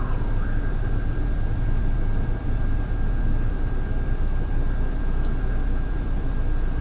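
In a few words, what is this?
hum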